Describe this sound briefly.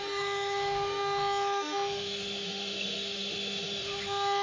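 High-speed router spindle on a CNC wood lathe whining at a steady pitch as it carves flutes into a turning wooden column.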